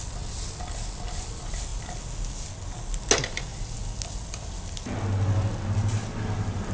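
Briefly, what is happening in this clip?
Corn Manchurian sizzling in a non-stick frying pan as a wooden spatula stirs and tosses it with spring onions.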